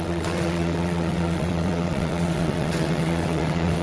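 Electric roller shutter door rolling up, its motor running with a steady hum that starts just after the beginning and stops right at the end, over a low steady drone.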